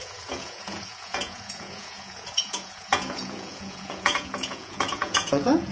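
Grilled chicken pieces pushed into a pan of simmering masala gravy. Scattered knocks and scrapes of a wooden spatula, more frequent after about three seconds, over the steady hiss of the bubbling gravy.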